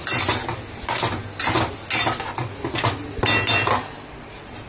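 Flat spatula stirring a thick prawn curry in a pan, knocking and scraping against the pan about every half second; a few of the knocks ring briefly like metal.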